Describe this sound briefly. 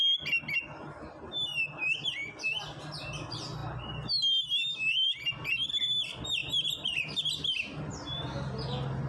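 Caged Oriental magpie-robin (Kacer) singing.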